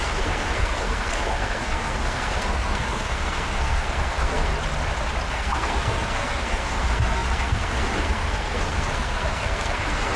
Vilnius, Lithuania, under Raiteliu bridge
microphones under pedestrians bridge over river Vilnia
Vilniaus miesto savivaldybė, Vilniaus apskritis, Lietuva, 30 October 2021, ~17:00